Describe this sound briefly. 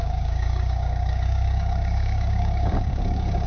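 Ford AA doodlebug's four-cylinder engine running steadily at low speed.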